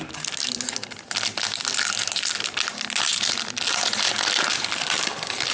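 Foil wrapper of a Bowman Platinum baseball card pack being torn open and crinkled by hand: a dense crackling that starts about half a second in and stops shortly before the end.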